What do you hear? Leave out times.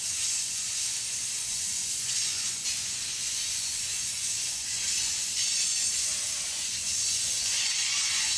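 Freight train of tank cars rolling past: a steady hiss and rumble of steel wheels on rail, swelling each time a set of trucks goes by.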